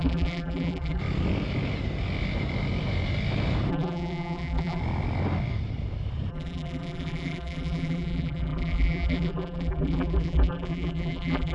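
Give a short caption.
Dual-sport motorcycle engine running under way over rough dirt and sand, mixed with wind noise on the microphone and repeated short knocks and rattles from the bike going over bumps.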